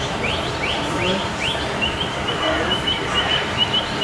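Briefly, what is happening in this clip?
A songbird singing: a run of about six quick notes that each slide down in pitch.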